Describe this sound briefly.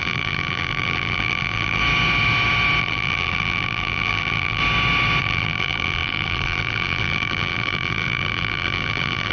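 Helicopter in flight, its engine and rotor noise loud and steady, with a constant high-pitched whine over it.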